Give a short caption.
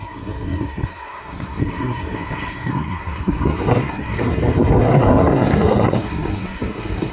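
A container freight train hauled by an electric locomotive runs past: a steady rumble with the repeated clatter of wheels over the rails and a steady high tone underneath.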